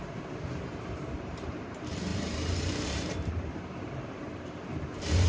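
Sewing machine running in two short bursts, the first about one and a half seconds in and a louder one near the end, stitching the second shoulder seam of a blouse.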